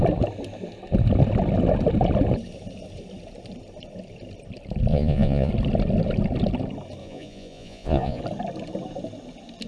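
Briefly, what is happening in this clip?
Scuba diver's regulator exhaust.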